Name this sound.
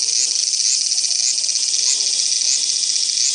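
cicadas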